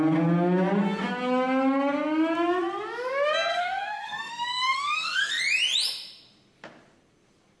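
Bowed strings, starting low in the cello's range, sliding in one long rising glissando for about six seconds up into a very high register, then cutting off suddenly. A soft click follows about a second later, then near silence.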